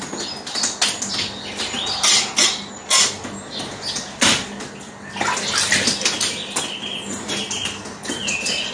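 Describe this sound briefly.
Irregular knocks and clicks of a curved Victorinox filleting knife and a hake being handled on a plastic cutting board, spread unevenly with quiet stretches between.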